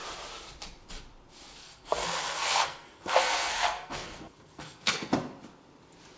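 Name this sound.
membrane rubbing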